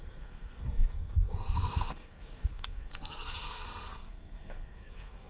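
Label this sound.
animal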